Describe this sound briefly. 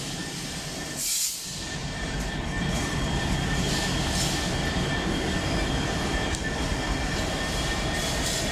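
Freightliner Class 66 diesel locomotive.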